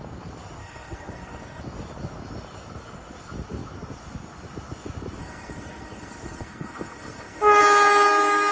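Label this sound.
subway train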